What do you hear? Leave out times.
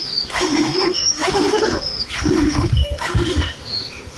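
Cow being milked by hand.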